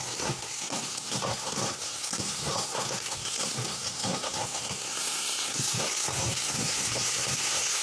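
Potatoes frying and sizzling in a stainless steel skillet while a metal turner scrapes and flips them, clicking against the pan. The sizzle grows louder in the second half.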